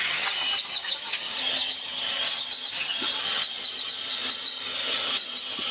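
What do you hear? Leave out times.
Homemade electric garden tractor's 24-volt shunt-wound DC motor whining as the tractor drives and pushes dirt with its front blade, the pitch rising and falling.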